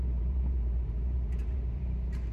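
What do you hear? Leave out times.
Steady low engine rumble of a vehicle creeping slowly forward, with a few faint clicks.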